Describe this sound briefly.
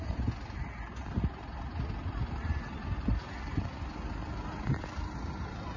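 Fuel delivery truck's engine running steadily with a low rumble while it refuels a car, with a few short knocks.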